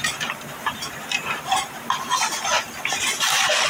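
Handling noise from a wooden cuckoo clock case: faint, irregular small clicks and rubbing as it is held and fingered, then a louder rustling scrape about three and a half seconds in as the case is turned round.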